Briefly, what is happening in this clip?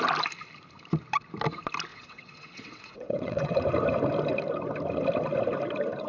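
Scuba breathing heard underwater.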